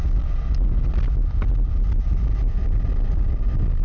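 Wind buffeting the microphone: a loud, steady low rumble, with a faint click about one and a half seconds in.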